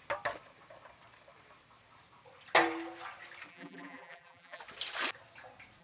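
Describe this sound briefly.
Water sloshing and splashing in an aluminium bowl as vegetables and herbs are washed and moved about by hand, in irregular bursts.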